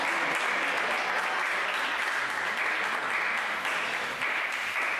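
Spectators applauding steadily, a dense patter of many hands clapping.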